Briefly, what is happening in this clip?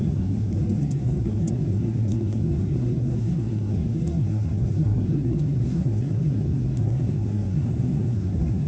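Steady low-pitched cabin noise inside an Emirates Boeing 777-300ER in flight. It is the even drone of its GE90 engines and airflow heard from a window seat.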